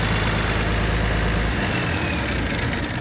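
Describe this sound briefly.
Tractor engine running steadily.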